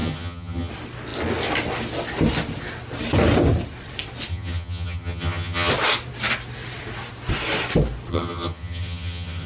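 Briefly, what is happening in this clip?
Large cardboard box being opened, its lid worked off and lifted: cardboard scraping and rustling with scattered knocks.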